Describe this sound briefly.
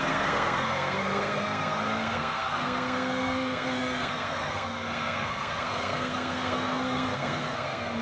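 A 2016 Yamaha R3's parallel-twin engine running as the bike is ridden, its pitch rising and falling several times as the rider speeds up and slows, with a steady rush of wind noise.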